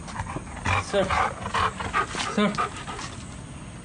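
Yellow Labrador Retriever making short playful vocal sounds during ball play, mixed with a man's brief calls. The sounds come as a quick run of about six short bursts from about a second in to near three seconds.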